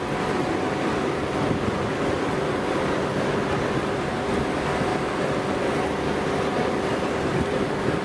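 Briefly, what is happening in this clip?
Steady rushing city ambience, likely distant traffic and machinery, with a constant low hum running through it.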